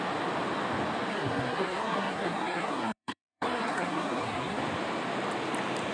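A steady, even rushing hiss of background noise. It drops out to silence for about half a second a little past the middle.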